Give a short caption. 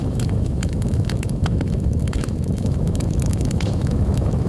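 Fireplace fire crackling: a steady low rumble of flames with scattered sharp pops and snaps, a handful of them louder than the rest.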